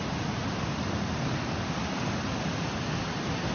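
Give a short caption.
Ocean surf breaking against a rocky shore: a steady rush of water with no distinct pauses.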